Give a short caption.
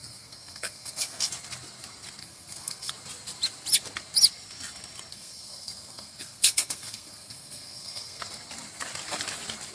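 Light, scattered crackling and rustling of dry leaf litter as macaques move over it.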